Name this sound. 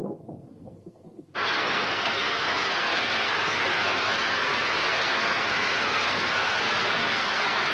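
rain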